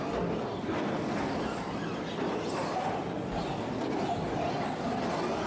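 Radio-controlled short course trucks racing: a steady whir of motors and tyres on the track surface, with a few short knocks.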